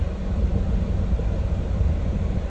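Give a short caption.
Hyundai Starex's climate-control blower running at high speed, air rushing steadily out of the dashboard vents with the engine idling underneath, as the vent air is switched from cold to hot.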